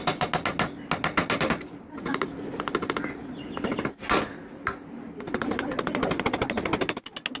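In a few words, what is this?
carving chisel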